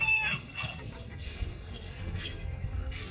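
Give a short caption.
Chickens calling.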